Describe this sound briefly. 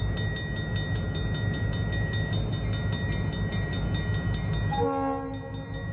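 Diesel freight locomotive's horn blowing a series of short and long blasts over the steady low rumble of the engine.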